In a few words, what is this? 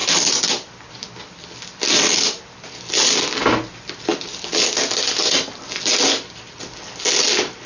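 Velcro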